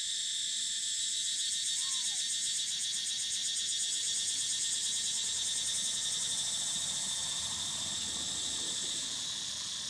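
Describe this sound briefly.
Steady, high-pitched insect chorus: a continuous drone of several layered pitches that does not let up.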